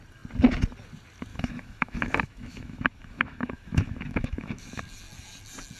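A dozen or so irregular knocks and thumps over about four seconds: the action camera being handled and repositioned on the boat, bumping against its mount and the hull.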